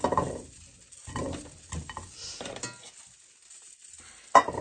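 Cooked cauliflower florets tipped and scraped out of a stainless steel pot into a non-stick pot. The metal pots clatter and knock against each other in several short spells, with the loudest knock near the end.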